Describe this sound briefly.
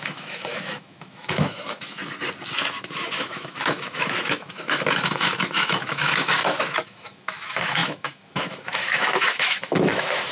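Packaging being unwrapped by hand: irregular bursts of crinkling and tearing plastic and paper, broken by several sharp clicks and knocks.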